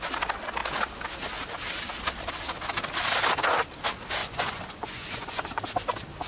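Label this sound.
paper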